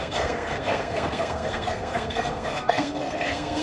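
A knife blade being rubbed back and forth against a round sharpening stone, making repeated rasping strokes.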